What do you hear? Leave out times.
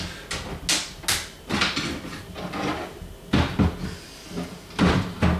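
Light clicks and knocks of a Thomson TO9 computer's plastic case being opened: its single screw taken out and the top cover lifted off.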